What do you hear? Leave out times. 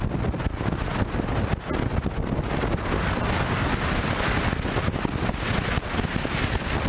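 Steady wind rushing over the microphone of a camera on a motorcycle rider at highway speed, with the bike's running and road noise underneath.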